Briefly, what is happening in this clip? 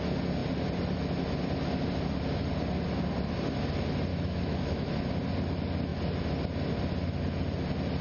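Ultralight aircraft's engine and propeller droning steadily in flight, heard from inside the cockpit over a steady rush of wind.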